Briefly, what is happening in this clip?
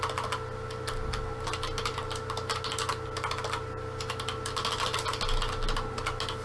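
Typing on a computer keyboard: runs of quick, irregular keystrokes with short pauses between them, over a faint steady hum.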